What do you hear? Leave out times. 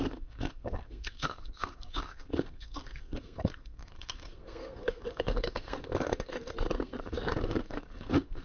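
Small hard ice cubes being bitten and chewed, a rapid run of sharp crunches and cracks that keeps on without pause.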